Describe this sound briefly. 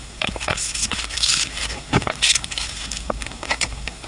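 Metal slide parts of a Taig mini-lathe being handled and cleaned by hand: scattered sharp clicks and taps as the pieces knock together and are set down, with rag scraping in between.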